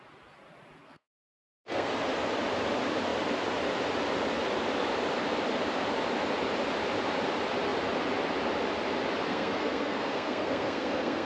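A loud, steady rushing noise with no rhythm or tone, starting abruptly about one and a half seconds in after a moment of silence.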